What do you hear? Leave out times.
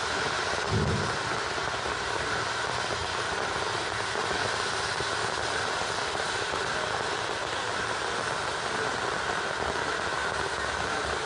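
Rain pattering close to the microphone.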